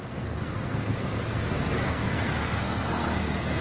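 Street traffic: a car approaching close by, its engine and tyre noise growing steadily louder.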